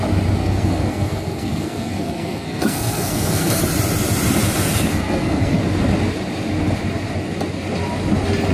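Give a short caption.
Rhaetian Railway train moving at low speed through a station yard, with steady low running noise and wheel rumble.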